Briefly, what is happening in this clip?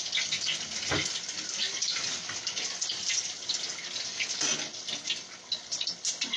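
Salmon croquettes frying in a skillet of hot oil: a steady sizzle full of small crackles and pops.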